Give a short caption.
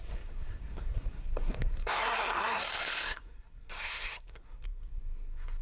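Cordless drill driving a screw into a wooden framing board.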